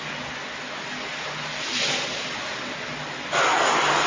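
Embroidered fabric rustling as it is handled: a brief swell about two seconds in, and louder from near the end, over a steady low hiss with a faint hum.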